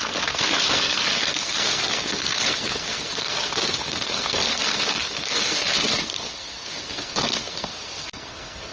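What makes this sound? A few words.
rain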